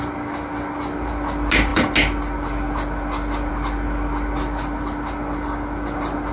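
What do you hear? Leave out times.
Bristle brush working oil paint onto canvas in faint, short scratchy strokes.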